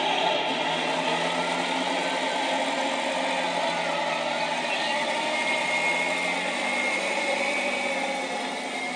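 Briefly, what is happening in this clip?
Radio-controlled Tiger 1 model tank driving: the whine of its electric drive motors and gearboxes, mixed with the simulated engine sound from its Clark TK24S sound unit. The whine rises and falls in pitch as the tank steers and grows quieter as it moves away.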